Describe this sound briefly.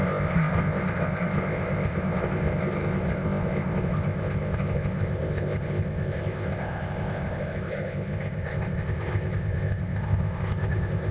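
DJI Phantom quadcopter's motors and propellers droning steadily, heard from the GoPro mounted on the drone.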